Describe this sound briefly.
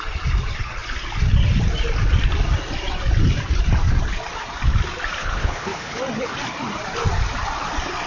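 Fountain jets spraying and splashing into a shallow pool.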